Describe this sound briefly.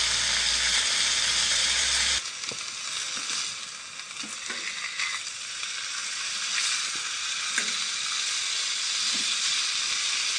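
Chicken breasts sizzling steadily in a non-stick frying pan on a portable gas stove.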